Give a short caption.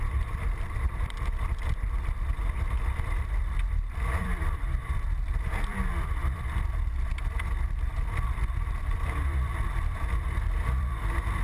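Yamaha TZ250 two-stroke engine of a superkart, heard on board, running steadily at low revs as the kart rolls slowly back through the pits.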